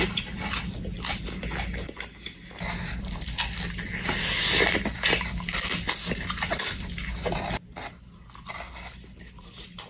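Crispy fried chicken being bitten and chewed close to the microphone: repeated crunches of the breaded coating with chewing between them. The crunches thin out and go softer for the last couple of seconds.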